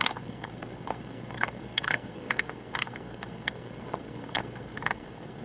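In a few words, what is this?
computer mouse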